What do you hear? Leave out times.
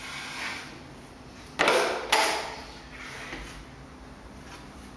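Drywall taping knife scraping against a metal mud pan and across the wall while spreading the first coat of joint compound over taped seams.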